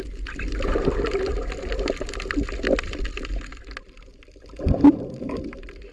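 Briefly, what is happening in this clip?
Muffled water rushing and sloshing, heard underwater, over a steady low rumble, swelling and fading as the swimmer moves.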